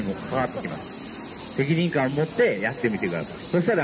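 A steady, even, high-pitched insect drone, typical of summer cicadas, with a man's voice talking in short stretches over it.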